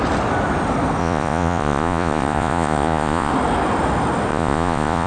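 Steady outdoor city ambience: an even, low hum of distant traffic with no distinct events.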